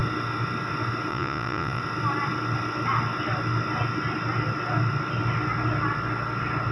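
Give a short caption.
Steady hum with several constant high whines from a standing Taiwan Railway EMU3000 electric multiple unit's onboard equipment, with faint voices mixed in.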